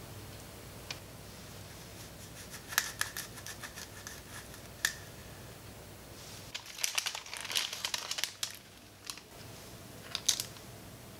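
Small clicks and taps of a clear plastic round pastry cutter pressing through a sheet of cocoa shortbread dough, scattered through the first half. Past the middle comes a denser run of crinkling and ticking from baking paper as the cut discs are handled and laid on a lined tray.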